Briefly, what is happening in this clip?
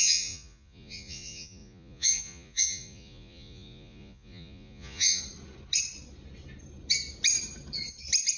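Pet lovebirds and budgies chirping: many short, sharp, high calls in quick succession.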